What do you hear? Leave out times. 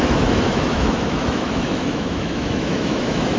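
Small sea waves breaking and washing up a sandy shore around rocks.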